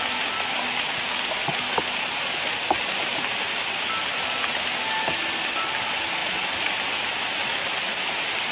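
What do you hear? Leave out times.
Steady rain falling, with now and then a sharp tick of a single drop landing close by.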